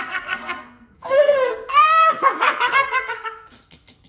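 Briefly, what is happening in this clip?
Hearty laughter in four bouts with short quiet gaps between, the first two the longest and loudest.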